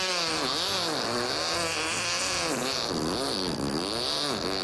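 A man imitating a chainsaw with his voice: a loud buzzing drone whose pitch swoops up and down over and over, like the engine being revved.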